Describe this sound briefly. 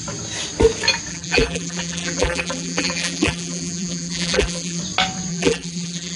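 Wooden pestle pounding white rice dough for khanom chin noodles in a plastic bucket.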